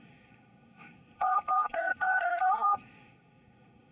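Touch-tone phone keypad beeps dialing a number: a quick string of about six two-note tones, starting about one and a half seconds in and lasting about a second and a half.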